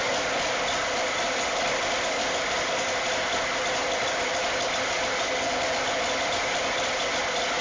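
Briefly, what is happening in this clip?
Suzuki 40 hp outboard motor running steadily at one even speed, on a test run with a newly fitted CDI ignition unit.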